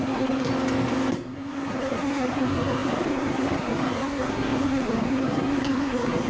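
Shop heater running with a steady hum. A single sharp knock comes about a second in.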